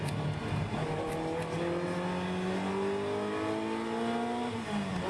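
Ferrari 328's V8 engine heard from inside the cabin, its revs climbing steadily under acceleration for about four seconds, then dropping sharply about four and a half seconds in, as at an upshift, and holding steady after that.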